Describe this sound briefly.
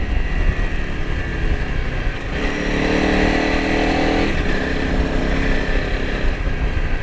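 2021 Honda CRF300L Rally's single-cylinder four-stroke engine running under way.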